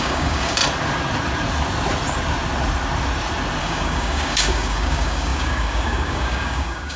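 Manchester Metrolink tram moving along street tracks amid city street noise: a steady low rumble with a hiss over it. Two sharp clicks come about half a second in and again about four seconds in.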